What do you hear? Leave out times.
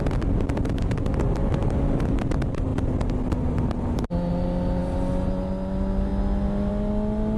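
Kawasaki Z900's inline-four engine under hard acceleration.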